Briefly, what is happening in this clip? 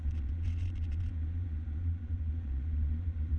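Fire engine's diesel engine and road noise while driving at highway speed: a loud, steady low rumble with a constant light rattle over it.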